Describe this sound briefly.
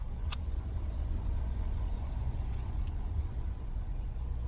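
A car engine idling steadily, a low even hum with no change in speed.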